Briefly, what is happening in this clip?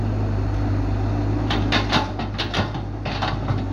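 Caterpillar 312 hydraulic excavator's diesel engine running steadily under digging work.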